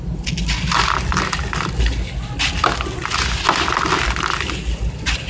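Dry, dusty sand-and-cement cakes being crushed and crumbled in the hands: irregular gritty crunching and crackling, loudest in two sharp cracks a little before three and four seconds in.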